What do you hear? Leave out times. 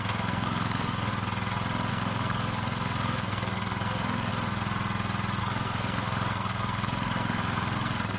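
Small engine of a towable backhoe running steadily, driving the hydraulics as the bucket digs, with a couple of faint sharp clicks.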